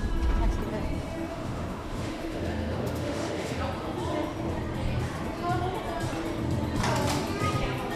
Magasin. Recorded during the workshop Urban/Sound/Interfaces